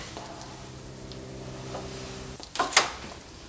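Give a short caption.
Small metal paint-style cans of tank sealer being handled on a workbench: a handful of separate metallic clinks and knocks as a lid is pried off and set down and a can is tipped to pour.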